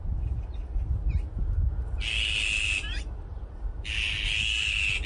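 Azure-winged magpies calling: two long, harsh rasping calls, about two seconds in and again about four seconds in, with a few short sliding notes between them.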